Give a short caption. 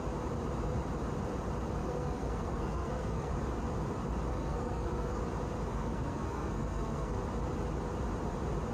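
Steady cabin noise inside an Airbus A321 in flight: the turbofan engines and rushing air make an even, constant drone with a faint steady tone running through it.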